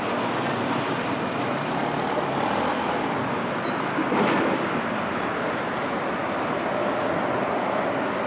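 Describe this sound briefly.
Boeing 777-300ER's GE90 turbofan engines running as the airliner rolls along the runway, a steady even rush of jet noise.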